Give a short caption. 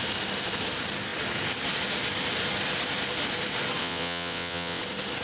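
Filler masterbatch extrusion line (Banbury mixer and single screw extruder) running: a loud steady machine hum with a held tone and a hiss over it, while the feeder screws draw a lump of mixed compound down into the extruder.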